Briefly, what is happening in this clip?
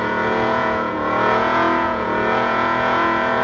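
Cadillac CTS-V's V8 doing a burnout.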